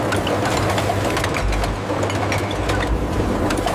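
Bottle-handling machinery on a bottling line running: a steady low hum with many small, irregular clicks.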